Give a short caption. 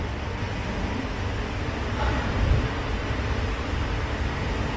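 Steady rumble of a passenger train running, heard from inside the carriage.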